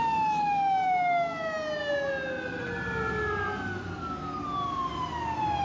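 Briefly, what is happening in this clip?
Several fire engine sirens wailing at once, each rising quickly and falling slowly, out of step with one another, over truck engine rumble.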